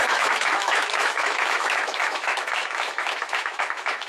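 Group applause, many hands clapping, loudest at the start and gradually thinning out.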